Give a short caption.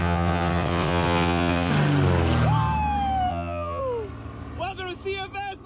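Small propeller plane passing low overhead.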